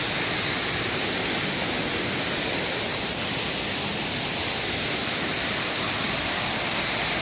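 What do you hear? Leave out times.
Artificial rock waterfall pouring into a garden pond: a steady, even rush of falling and splashing water.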